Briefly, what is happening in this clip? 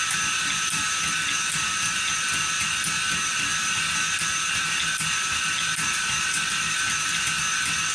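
Phoenix double-drive electric spinning wheel running at steady speed, flyer and bobbin turning: an even motor whine made of several steady tones over a low hum, with faint scattered ticks.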